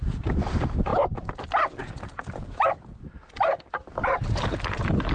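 Mink-hunting dogs barking in short, sharp calls, about five of them a half to one second apart, at a mink hidden among lava rocks, with scattered clicks and knocks of stones as they dig.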